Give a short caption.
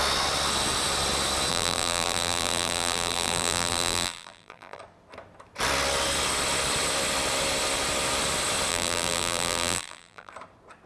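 Ryobi One+ HP brushless compact 3/8-inch impact wrench hammering nuts tight in impact mode.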